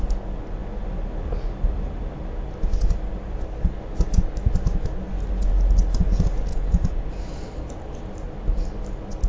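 Computer keyboard being typed on in short, irregular bursts of keystrokes with pauses between them.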